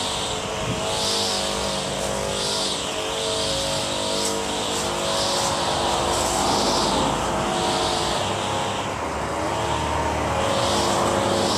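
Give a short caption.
Outdoor ambience dominated by a steady engine drone whose several pitched tones shift slowly up and down.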